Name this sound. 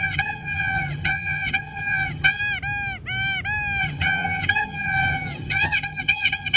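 rubber duck toy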